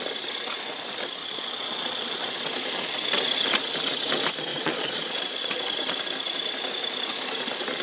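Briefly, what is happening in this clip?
Electric motor and gear drivetrain of an Axial SCX10 RC scale crawler whining steadily as it drives, over a rough rolling noise.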